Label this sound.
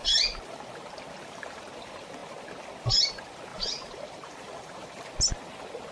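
seedeater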